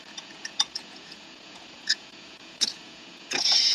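A few scattered light metallic clicks, then a short scratching rasp near the end, as a door lock is worked at by hand.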